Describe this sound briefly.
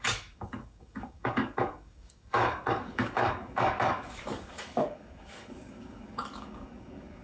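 Irregular clinks and knocks of kitchenware being handled: a glass baking dish and an oil bottle moved and set down on a stone countertop, in several clusters with short quiet gaps.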